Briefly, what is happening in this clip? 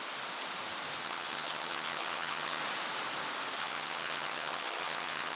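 Rain falling steadily on open ground, an even, unbroken hiss.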